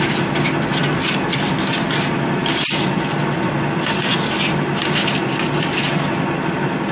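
Pages of a paperback book being flipped and bent back by hand: soft, irregular paper rustles and flicks, with one sharper paper snap about two and a half seconds in.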